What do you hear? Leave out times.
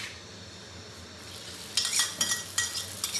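Cooking in a pan: food sizzling while a utensil stirs it.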